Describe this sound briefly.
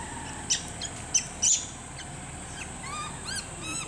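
Birds chirping: many short, sharp calls scattered through, some arching up and down in pitch, over a steady high whine.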